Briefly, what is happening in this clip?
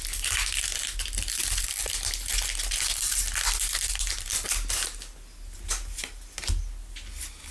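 Foil wrapper of a Pokémon trading-card booster pack crinkling and crackling as it is torn open by hand.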